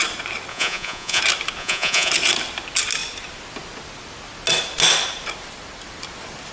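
Metal parts of a Kitagawa QCRL collet chuck clicking and scraping as it is taken apart, then two sharp metal knocks close together, the second the loudest.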